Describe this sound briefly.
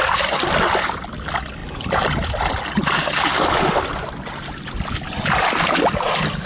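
Hands splashing and sloshing through shallow muddy water and weeds while groping for catfish in the mud, in irregular bursts.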